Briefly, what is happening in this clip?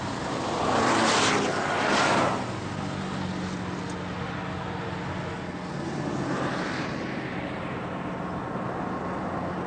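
Cars passing at speed on a motorway: several rushing pass-bys over a steady low engine drone.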